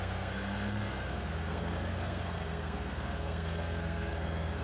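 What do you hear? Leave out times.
Nissan Patrol Y60 4x4 engine running.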